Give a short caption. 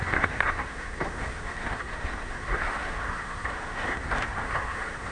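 The knobby tyres of a KMX Cobra recumbent trike rolling over dry leaf litter, a steady crackling crunch with many scattered sharp clicks.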